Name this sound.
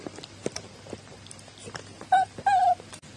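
cat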